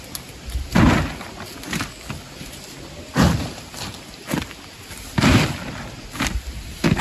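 Shovel blade scraping into loose dry soil and flinging it against the foot of a tarp wall, in about seven rough strokes, some louder than others. The soil is filling a trench to bury the tarp's edge.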